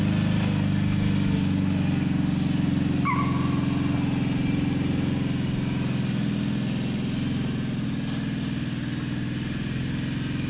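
Small quad (ATV) engine running steadily at low revs, gradually getting quieter.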